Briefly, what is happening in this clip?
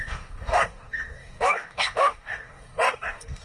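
A dog barking repeatedly in a string of short, sharp barks at uneven intervals, some louder and some fainter.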